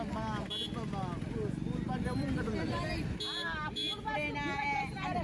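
A woman talking loudly and agitatedly, with crowd chatter and street traffic behind her.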